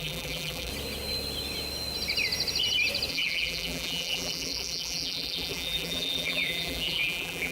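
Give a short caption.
Spring songbird chorus: several birds singing overlapping songs of high trills and quick runs of notes, over a steady low background rumble.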